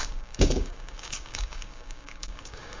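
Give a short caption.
Foil wrapper of a trading-card hobby pack being cut and torn open by gloved hands: crinkling and rustling with a run of sharp clicks.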